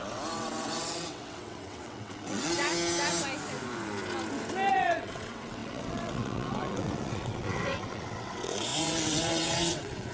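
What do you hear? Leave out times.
Several small youth dirt bike engines running in laps, their pitch rising and falling as they rev through the turns.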